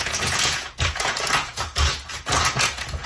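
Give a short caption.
Plastic vacuum-sealer bag crinkling and crackling irregularly as hands press ground beef flat inside it.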